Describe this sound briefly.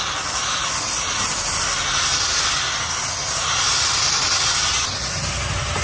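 Angle grinder with a sanding disc grinding rust off a steel saw blade: a steady, dense hiss.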